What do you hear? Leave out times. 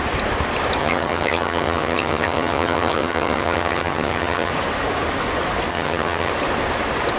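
A shallow creek flowing steadily, with a trickle of water poured from a gourd into a woven basket and draining back through the weave into the stream.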